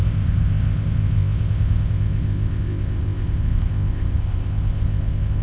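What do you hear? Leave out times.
2010 BMW 328xi's 3.0-litre inline-six idling steadily, heard first from the cabin.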